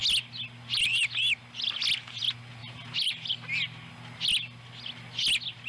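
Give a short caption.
Ospreys calling at the nest with high chirps.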